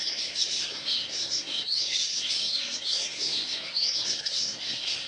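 Many caged birds chirping together: a dense, continuous twittering of short high chirps with no pause.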